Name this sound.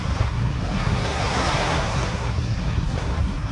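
ocean waves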